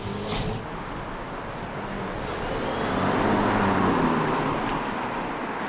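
BMW F30 3 Series sedan driving past, its engine and tyre noise growing to a peak about three and a half seconds in and then fading.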